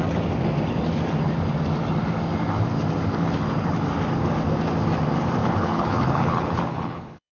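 Personal watercraft's engine running steadily at speed, about 59 mph, with a steady hiss of spray and wind over it. It fades and cuts off near the end.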